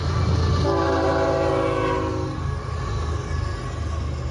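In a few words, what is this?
freight train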